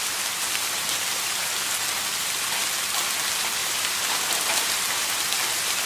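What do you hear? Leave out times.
Water drops from a rain fountain falling onto a pool's surface: a dense, steady splashing patter.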